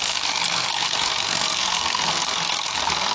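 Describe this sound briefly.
Cordless electric ratchet whirring as it runs clutch spring bolts in. It goes in bursts.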